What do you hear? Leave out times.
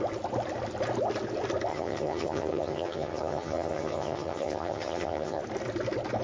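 Water boiling: a dense, steady bubbling made of many small pops.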